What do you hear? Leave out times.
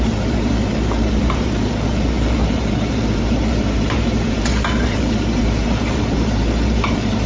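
Pieces of beef sizzling in a skillet on a gas stove, a steady frying hiss, with a few sharp clinks of a spoon against a pot.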